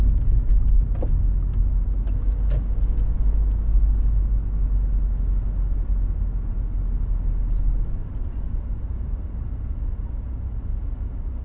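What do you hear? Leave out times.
Car driving, heard from inside the cabin through a dashcam: a steady low rumble of engine and tyres with a few small clicks and rattles.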